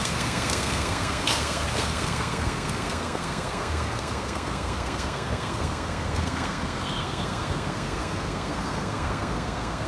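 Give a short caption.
Steady road-traffic noise with a low rumble.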